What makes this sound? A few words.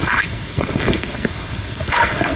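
footsteps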